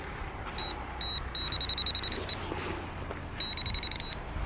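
Metal detector beeping: a single high-pitched tone, first in short beeps, then held for about a second, and held again near the end. It is signalling metal close to the coil, here a 20-cent coin in the dug sand.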